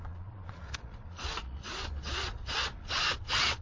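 Cordless drill run in short pulses of the trigger, about two to three a second, starting about one and a half seconds in, as a small pilot bit starts a hole in a motorcycle handguard.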